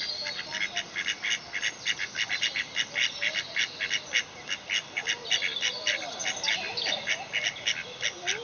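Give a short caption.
Birds calling at a duck pond.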